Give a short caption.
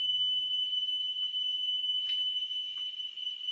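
A steady 3 kHz test tone played back from tape on a Pioneer CT-W205R cassette deck. Its loudness dips and recovers several times as the playback head's azimuth screw is turned; the tone is at its brightest when the head is aligned. Faint clicks from the adjusting tool.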